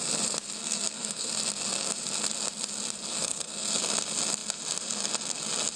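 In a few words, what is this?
crackling hiss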